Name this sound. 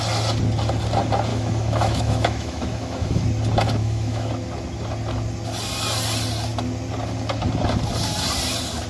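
harvester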